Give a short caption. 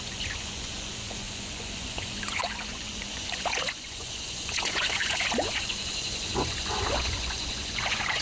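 River current running around a wader's legs, with a hooked channel catfish splashing and thrashing at the surface as it is reeled in close.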